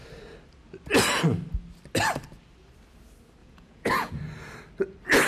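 A man coughing repeatedly, about five loud coughs at uneven intervals.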